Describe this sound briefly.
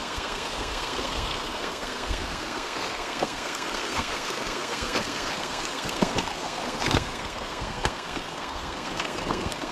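A small creek running steadily, a constant rush of water, with scattered sharp clicks and knocks over it.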